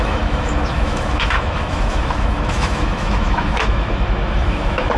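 A few short, sharp plastic clicks and knocks as red plastic pieces are set down on a round wooden camping table, over a steady low background rumble.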